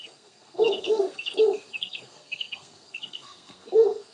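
German shepherd barking: three barks in quick succession about a second in and one more near the end, with birds chirping between them.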